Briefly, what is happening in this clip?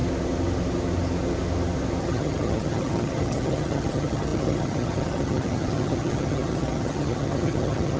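A steady, loud mechanical drone with an unbroken low hum, like a motor or engine running.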